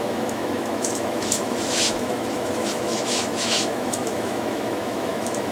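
Hair and foam flexi rods rustling and scrunching as they are handled and rolled in, in a run of short bursts from about a second to three and a half seconds in, with a couple more later, over a steady background hiss.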